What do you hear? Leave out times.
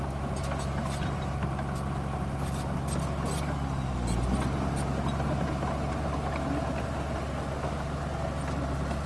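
Crawler bulldozer's diesel engine running steadily under load while pushing soil, a low, even drone.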